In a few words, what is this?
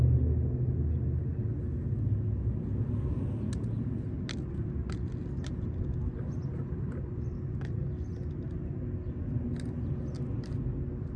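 traffic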